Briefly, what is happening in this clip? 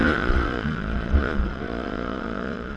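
Dirt bike engine revving up and down as it is ridden along a woodland single track, heard from on the bike.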